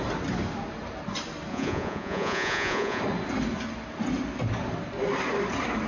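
Takisawa TT-1100GC CNC lathe running, with uneven surges of mechanical noise every second or two over a steady low hum.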